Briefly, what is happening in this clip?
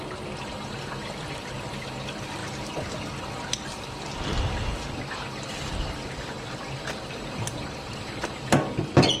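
Tap water running steadily onto a cutting board and a filleted red sea bream.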